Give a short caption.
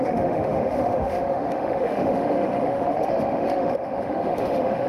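Skateboard wheels rolling over pavement, a steady rolling noise with a few sharp clicks along the way.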